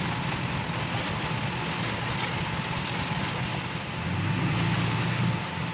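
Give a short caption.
Pickup truck engine running at a steady idle.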